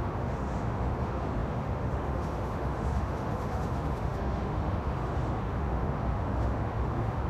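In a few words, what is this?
bird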